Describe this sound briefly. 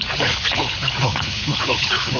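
Macaques giving short grunts and squeaky calls, a baby macaque among them calling out, with people's voices mixed in.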